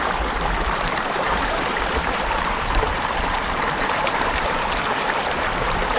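Small mountain stream flowing over a shallow, stony bed: a steady rush of running water.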